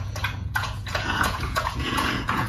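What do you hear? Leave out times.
French Bulldogs whimpering and snuffling, with scattered short clicks and taps.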